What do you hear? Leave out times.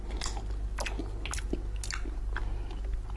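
Wet, sticky mouth sounds of eating a soft cocoa-dusted mochi cake with a runny chocolate filling: many sharp lip smacks and chewing.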